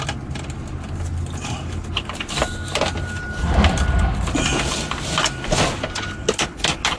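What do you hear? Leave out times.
Small clicks, snips and taps of hand tools and wire being worked, as strands of 10-gauge cable are trimmed and screwed into a solar charge controller's terminals.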